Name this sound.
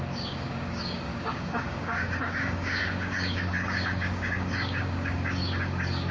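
duck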